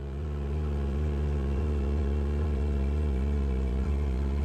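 Mercury 60 hp outboard motor idling steadily with its cowling off. It is the motor the owners say has been running badly.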